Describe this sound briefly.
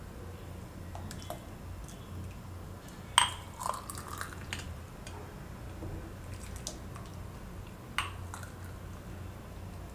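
A steel ladle scooping hot milk from a steel pan and pouring it into a glass mug, with soft pouring and dripping.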